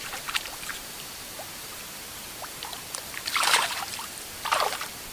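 Hooked brook trout splashing at the surface while being played on a fly rod, with light sloshing and two louder splashes about a second apart near the end.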